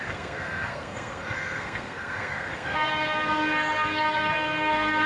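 A locomotive horn sounds one long, steady blast starting about halfway through, over the rumble of a train. Crows caw several times in the first half.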